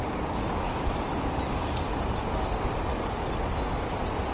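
Steam train working away into the distance, a steady even noise with no distinct exhaust beats.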